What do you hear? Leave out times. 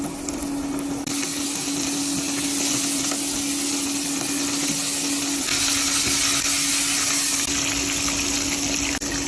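Flour-breaded chicken pieces deep-frying in hot oil in a stainless steel pot, a steady crackling sizzle that jumps up and down in level at several cuts. A faint steady hum runs underneath.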